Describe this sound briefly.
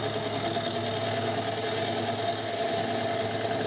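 Benchtop milling machine running a face mill across the face of a cast-iron valve chest casting: a steady machining whirr with a held whine.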